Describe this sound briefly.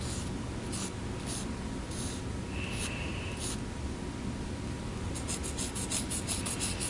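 Pencil scratching on lined notebook paper.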